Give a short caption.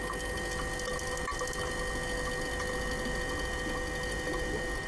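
Underwater ambience of a pool during an underwater hockey game, picked up by an underwater camera: a steady hum of a few fixed tones over a low rumble.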